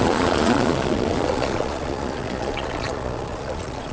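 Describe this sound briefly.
Small waves washing against the stone seawall over a steady water noise.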